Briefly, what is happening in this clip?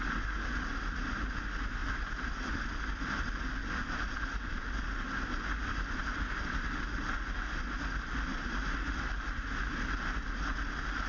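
Steady wind and road noise from riding a bike, with a constant low wind rumble on the microphone.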